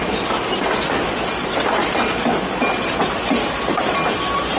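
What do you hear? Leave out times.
HO scale model passenger train, Great Northern Empire Builder cars, rolling past on the track: a steady running noise of small metal wheels with many irregular clicks.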